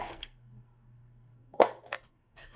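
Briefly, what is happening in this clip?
Hard plastic clicks and knocks from a Stamparatus stamp-positioning tool as its hinged clear plate is swung and pressed down to stamp an envelope.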